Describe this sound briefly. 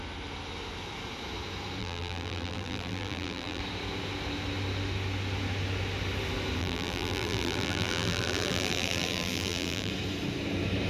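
A diesel train's engine runs steadily and slowly grows louder.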